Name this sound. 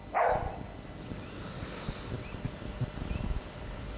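dog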